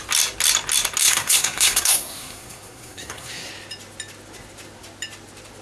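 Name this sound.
ratchet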